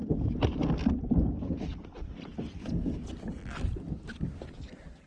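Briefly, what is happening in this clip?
Kayak paddle strokes in shallow water: splashing with repeated knocks of the paddle against the plastic hull and bottom.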